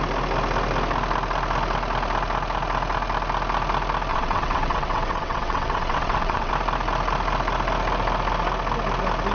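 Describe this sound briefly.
Diesel engine of a Niigata NR653 rotary snowplow running steadily during an operation check.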